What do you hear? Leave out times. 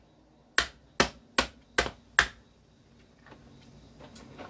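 Hammer striking a small copper-wound part from a vacuum cleaner, set on an iron dumbbell used as an anvil, to break it open for its copper.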